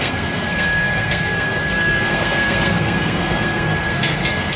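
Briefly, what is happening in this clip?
Steady workshop machinery hum with a constant high-pitched whine, broken by a few light clicks and taps.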